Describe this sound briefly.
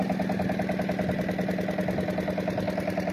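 Single-cylinder Lister-type stationary diesel engine running steadily with an even beat, driving a centrifugal water pump for irrigation.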